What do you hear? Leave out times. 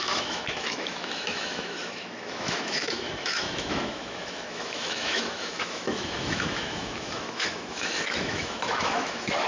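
Long filleting knife cutting and scraping along a sea bream's bones on a plastic cutting board, with scattered sharp clicks and knocks of knife and fish on the board.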